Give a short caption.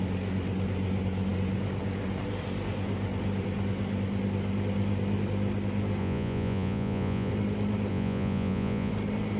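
Motorcycle engine running steadily at cruising speed, with road and passing-traffic noise.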